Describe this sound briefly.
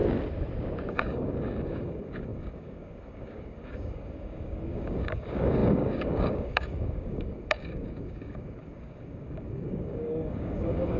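Wind buffeting the microphone of a handheld action camera during a paraglider flight.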